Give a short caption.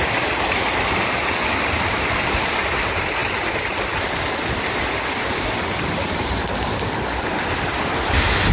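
Steady rain.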